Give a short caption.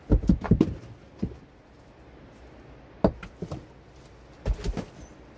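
Stones knocking and clunking against other stones as rocks are picked up and set down onto a dry-stone wall.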